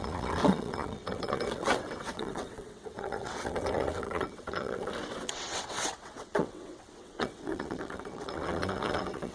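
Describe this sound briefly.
Restored McCormick-Deering sickle blade grinder being cranked by hand: its gear train meshing with a run of small clicks and ticks while the grinding wheel spins, the sound swelling and easing as the crank turns.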